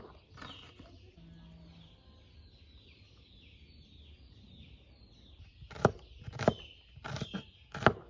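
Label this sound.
knife chopping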